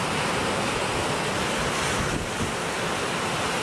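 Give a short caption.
Small waves breaking and washing up a shallow beach: a steady wash of surf.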